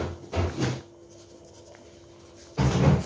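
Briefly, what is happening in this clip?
Plastic sachet of sinigang mix crinkling and being shaken as its powder is poured into the pot, in three short bursts, over a faint steady hum.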